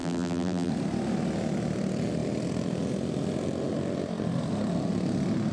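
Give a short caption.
A pack of racing go-karts with Briggs & Stratton Raptor engines running at full throttle. Several small engines are heard at once, overlapping, their pitch rising and falling as they come through the turns.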